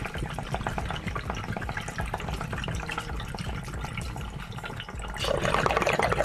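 Water bubbling in a glass water pipe as someone draws a long, steady inhale through it: a rapid stream of small gurgles that gets louder about five and a half seconds in.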